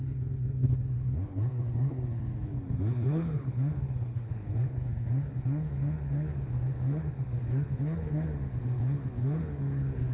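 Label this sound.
snowmobile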